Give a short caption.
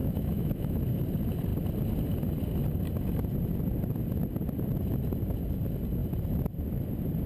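Wind rushing over a keel-mounted camera on a hang glider in flight: a loud, steady, low rumble of airflow on the microphone.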